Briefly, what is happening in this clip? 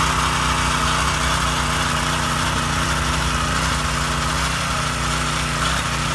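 Honda Komame F200 mini tiller's small 2-horsepower engine running steadily at working speed while its tines dig through weedy soil.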